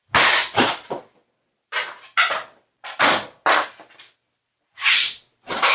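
CCM Heat street hockey stick slapping rubber pucks off a concrete floor: repeated sharp cracks in quick groups of two or three, each hit echoing briefly in the room.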